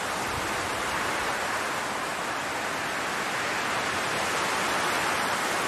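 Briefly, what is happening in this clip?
Wind blowing across a field of tall grass: a steady rushing hiss that slowly swells and eases, with two long gusts.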